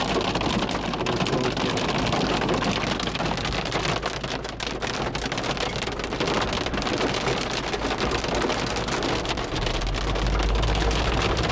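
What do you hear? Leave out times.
Hailstones and heavy rain drumming on a car's roof and windscreen, heard from inside the cabin as a dense, steady clatter of tiny impacts.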